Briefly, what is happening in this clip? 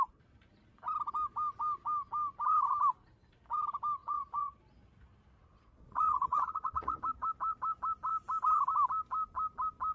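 Local Javanese zebra dove (perkutut) singing: about eight phrases of fast, staccato cooing notes, each phrase a rapid string of repeated notes, separated by short pauses.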